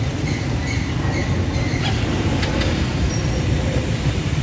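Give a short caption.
Steady low rumble of road traffic outdoors.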